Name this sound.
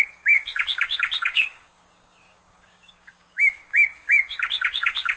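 bird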